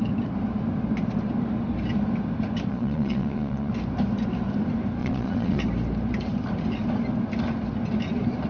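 JCB 3DX backhoe loader's diesel engine running steadily while the backhoe digs a trench, with scattered light clicks and clinks of the digging over the hum.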